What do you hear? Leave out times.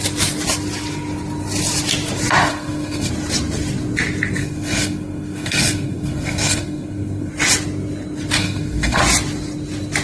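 Kitchen knife slicing raw turmeric root into thin strips on a wooden cutting board: irregular light taps of the blade on the board.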